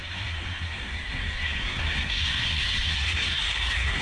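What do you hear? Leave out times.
Wind buffeting the microphone.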